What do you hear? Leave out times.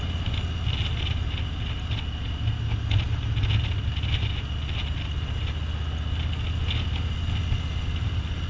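Touring motorcycle's engine running steadily at road speed, a low drone with wind and road noise on the bike-mounted microphone.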